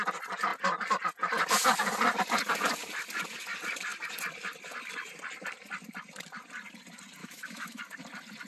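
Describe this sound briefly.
A crowd of domestic ducks dabbling feed pellets out of a shallow bowl of water, many bills rapidly chattering, slurping and splashing together.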